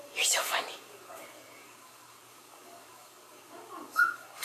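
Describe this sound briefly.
Small dog whimpering and whining in short high cries.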